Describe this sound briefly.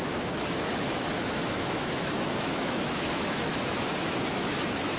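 Loud, steady rush of a waterfall, white water pouring down over rock.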